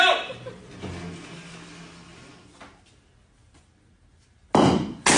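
A ball striking hard with a sudden loud bang about four and a half seconds in, a second hit half a second later, then loud shouting from the room.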